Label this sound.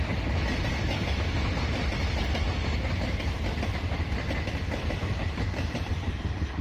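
passenger train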